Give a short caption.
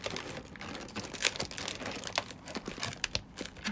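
Papers and plastic-wrapped packs rustling and crinkling in a cardboard box as a hand flips and digs through them, in a dense, irregular run of rustles.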